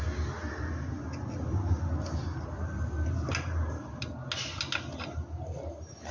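Low, steady rumble of handling noise close to the microphone, with a few sharp metallic clicks about three and a half and four and a half seconds in as a car door check strap is fitted at its bracket.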